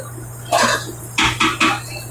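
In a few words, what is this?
pot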